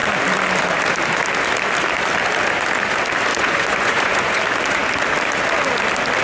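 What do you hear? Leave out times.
Football stadium crowd applauding, thousands of hands clapping together with voices mixed in.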